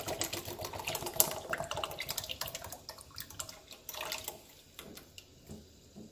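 Evaporated milk pouring from a can into a pot of cooked rice, glugging and splashing. It thins to a trickle and scattered drips over the last few seconds.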